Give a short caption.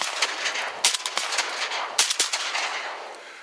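Shotguns firing four shots at ducks.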